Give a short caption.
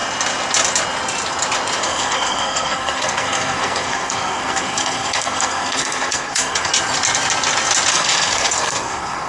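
The 12-volt DC motors of a homemade bandsaw mill's dual power feed, driving the saw head along the track by roller chain and sprockets: a steady motor whine with chain rattle.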